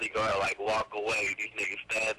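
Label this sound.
voice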